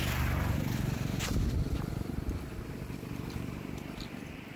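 A motor vehicle passing close by, at its loudest as the sound begins and fading away over the next few seconds. One sharp knock about one and a half seconds in.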